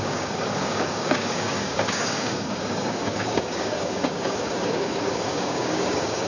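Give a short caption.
Narrow-gauge steam train on the move, heard right behind the smokebox of 2-10-2 tank locomotive 99 236: a steady rumble and rattle of wheels on rail with occasional clicks.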